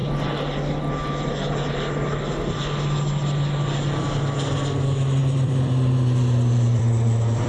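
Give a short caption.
CASA C-295M's twin Pratt & Whitney Canada PW127G turboprops in a low flypast.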